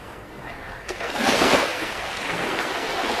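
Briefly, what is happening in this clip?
Baltic Sea waves washing onto a beach.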